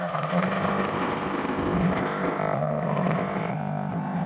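A race truck's engine running at a steady speed, a droning note that steps up slightly in pitch about two seconds in.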